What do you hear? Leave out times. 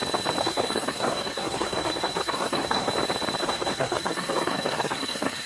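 Electric-powered Roban EC130 800-size scale RC helicopter running on the ground with its rotors turning: a fast, even rotor beat over a steady high whine.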